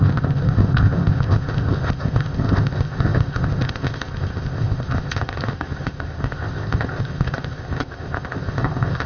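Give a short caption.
Mountain bike riding a rough dirt trail, heard through a bike-mounted action camera: a loud, steady low rumble of wind and vibration on the microphone, with frequent clicks and knocks as the bike jolts over bumps.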